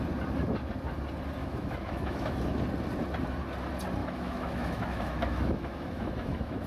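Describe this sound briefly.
Zoomlion ZD160S-3 crawler bulldozer working, its diesel engine running under load with the pitch shifting up and down several times. Its steel tracks clank and rattle throughout.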